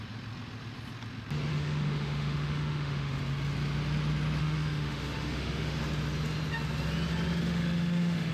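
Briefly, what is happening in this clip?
Diesel engines of John Deere tractors running at work.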